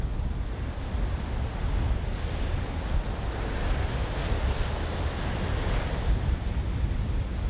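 Ocean surf breaking and washing up the shore, with wind rumbling on the microphone.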